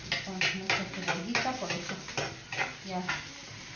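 A spoon stirring and scraping food frying in oil in a clay cazuela, with a steady sizzle under the strokes. The strokes come about two or three times a second.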